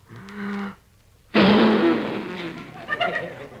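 A man blowing hard at cake candles in a comic effort: a short voiced grunt, then one and a half seconds in, a long forceful blow of breath that fades away slowly.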